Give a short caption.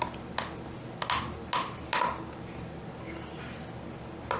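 Small, sharp plastic clicks and taps from taking apart a TI-83 Plus graphing calculator: a precision screwdriver working the tiny case screws and the plastic case knocking against the table as it is turned over. The clicks come irregularly.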